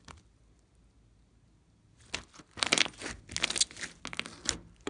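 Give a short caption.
Glossy slime squeezed, stretched and pressed by hands, its trapped air popping and crackling. A few soft pops come first.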